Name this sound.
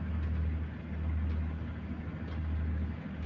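boat engine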